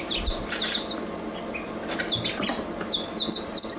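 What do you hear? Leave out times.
A brood of four-day-old ducklings and chicks peeping.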